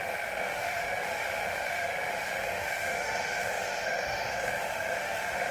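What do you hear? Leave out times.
Hydraulic power unit of a 200 mm hydraulic HDPE butt fusion welding machine running with a steady drone, its pump holding the system under pressure.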